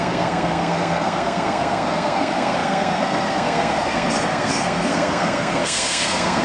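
Class 60 diesel locomotive hauling a freight train past, its engine running steadily and growing louder as it approaches. A short hiss comes about five and a half seconds in.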